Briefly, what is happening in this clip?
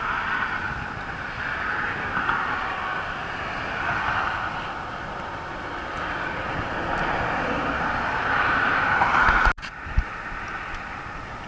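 Road traffic passing on a bridge.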